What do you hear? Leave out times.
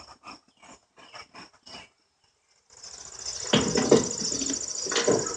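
Wooden observation hive's door being worked loose and pulled open where the bees have glued it shut with propolis: a series of separate scrapes, creaks and knocks of wood.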